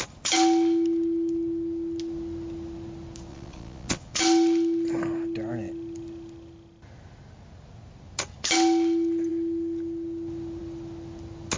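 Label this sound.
air rifle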